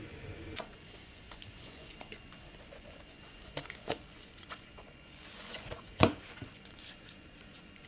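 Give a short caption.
Desk handling sounds: a few scattered sharp clicks and taps as a pocket notebook is picked up and handled.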